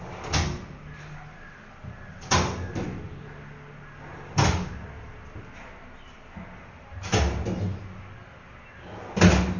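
Modular kitchen base unit's drawers and cabinet door being slid open and pushed shut again and again: five sharp knocks about two seconds apart, each with a short rumble of the drawer running on its slides just before it. The last knock, near the end, is the loudest.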